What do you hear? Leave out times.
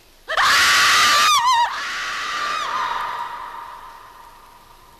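High-pitched shrieks and short cries from several voices.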